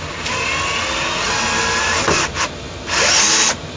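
Bosch cordless drill-driver driving a screw into a wooden frame batten, the motor running in short loud bursts from about three seconds in and again near the end, with a single sharp knock just before.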